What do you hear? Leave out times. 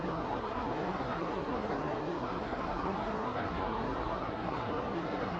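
Recorded windstorm: a steady, even rushing of strong wind with no distinct gusts or breaks.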